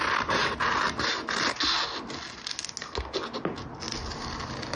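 Scissors cutting a sheet of iron-on transfer paper: a run of short snips and paper rustle, busiest in the first couple of seconds and then fewer, quieter clicks.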